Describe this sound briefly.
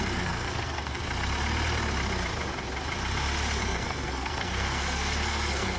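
Land Rover Defender 90 challenge truck engine running under load on a steep climb over a tree trunk, its revs rising and easing in several surges.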